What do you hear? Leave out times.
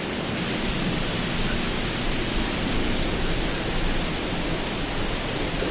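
Wind noise on the microphone.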